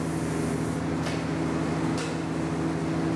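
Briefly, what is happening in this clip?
TIG welding machine humming steadily, a low electrical drone made of several even tones.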